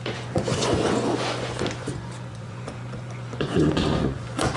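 A hatchet blade slitting the packing tape on a small cardboard box: light scrapes and taps of the box being handled, busier in the second half, with a few sharp clicks near the end. A steady low hum runs underneath.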